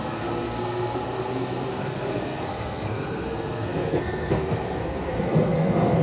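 Tokyu 5050 series electric train heard from inside the car as it accelerates. The motor whine rises in pitch in several tones over the first few seconds, over the rumble of wheels on rail, which grows louder near the end.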